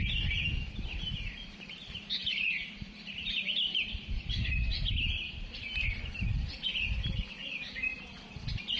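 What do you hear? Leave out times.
Many small songbirds chirping and twittering at once in a dense, unbroken chorus, with low rumbling bumps underneath.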